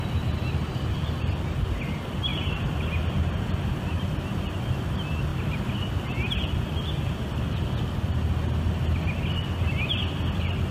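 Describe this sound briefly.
Outdoor background noise.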